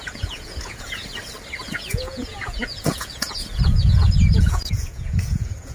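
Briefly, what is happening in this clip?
Chickens clucking and calling.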